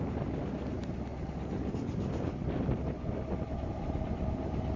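1959 Chrysler Windsor's 383 cubic-inch V8 idling steadily, heard at its dual tailpipes.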